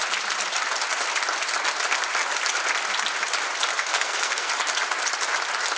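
Audience of many people applauding, a dense, steady patter of clapping hands.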